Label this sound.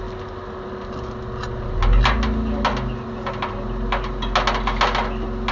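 car engine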